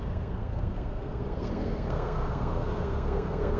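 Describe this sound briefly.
Ride on a motor scooter in city traffic: a steady low rumble of the scooter's engine and road noise with wind over the microphone, with other vehicles around, and faint pitched engine tones rising and fading a few times.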